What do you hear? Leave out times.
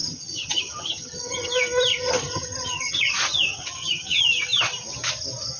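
Small birds chirping in quick runs of short falling peeps over a steady high insect drone, with scattered sharp clicks and knocks.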